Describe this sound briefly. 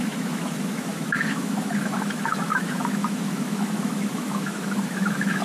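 Underwater ambience heard through a submerged camera.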